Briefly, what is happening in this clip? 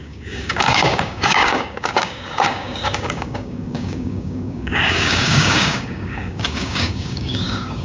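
Irregular plastic clicks and knocks as the orange top cover of a Stihl MS180 chainsaw is fitted back on and the saw is handled, with two short rustling noises.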